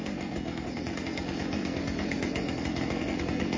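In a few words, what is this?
chainsaw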